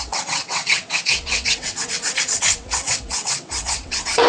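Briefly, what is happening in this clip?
Short scratchy strokes of a file on cured gel nails.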